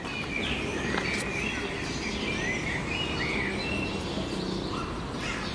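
Small birds chirping and singing in short phrases over a steady low background rumble of outdoor ambience, fading in at the start.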